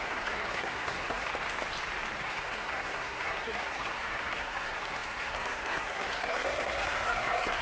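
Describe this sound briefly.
Concert hall audience applauding steadily.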